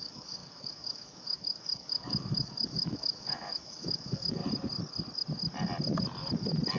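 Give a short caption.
A steady, fast-pulsing high insect chirring runs throughout, cricket-like, with scattered short honking calls from a flock of greater flamingos.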